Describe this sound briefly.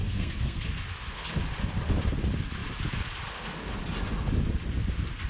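Storm wind gusting over the microphone: a rushing, rumbling noise that swells and eases unevenly.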